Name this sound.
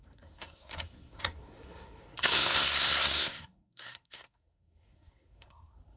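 impact driver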